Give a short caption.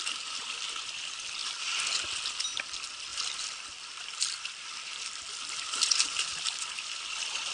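Small waves washing and lapping over shallow shoreline rocks, a steady wash with scattered small splashes.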